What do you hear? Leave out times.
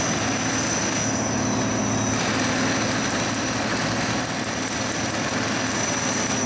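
Diesel engine of a Case skid steer loader running hard on a road-milling job, with other heavy machinery running alongside and a high steady whine over the first part.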